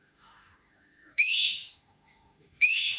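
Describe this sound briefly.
Lovebird calling.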